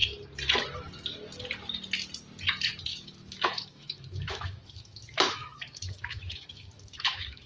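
Water splashing and dripping in irregular splats, one or two a second, as a motorcycle chain and sprocket are rinsed clean.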